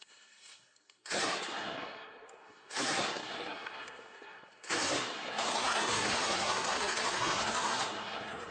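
Battle gunfire: three loud blasts about a second and a half apart, each trailing off. Then, from about five and a half seconds in, a sustained burst of rapid automatic fire lasting about two and a half seconds.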